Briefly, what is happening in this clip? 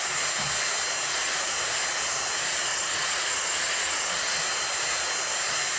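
Dyson cordless handheld vacuum cleaner switched on and running steadily with a high whine, sucking dust off a plastic air-conditioner louver panel.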